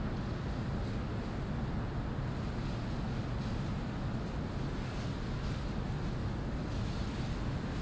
Pempelfort, Düsseldorf, Deutschland - Düsseldorf, Münstertherme, swim hall
Inside the swim hall. The sound of workers cleaning the place.
This recording is part of the intermedia sound art exhibition project - sonic states
soundmap nrw - topographic field recordings, social ambiences and art places